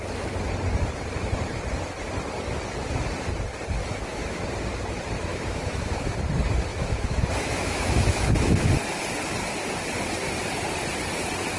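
Sea washing over a rocky shore, with wind buffeting the microphone in a low, gusty rumble that is strongest about eight and a half seconds in and drops away about a second later.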